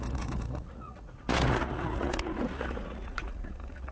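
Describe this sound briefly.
Steady vehicle rumble.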